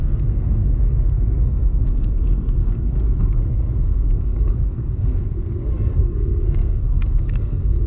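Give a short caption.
Wind rushing over the microphone of a moving bike, together with tyre noise on a concrete road and scattered small rattles and clicks.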